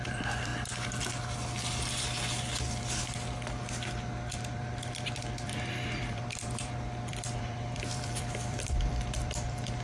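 Gloved hands handling the opened Viofo A119 dashcam's plastic case and ribbon cable: faint scattered clicks and rustles, more of them in the second half, over a steady low hum.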